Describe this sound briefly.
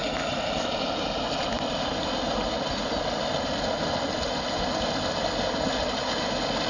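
Steady drone of a motor running at an even pitch.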